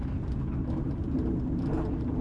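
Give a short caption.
Vintage two-axle electric tram running along the track, heard from the driver's cab: a loud, steady rumble of wheels on rails.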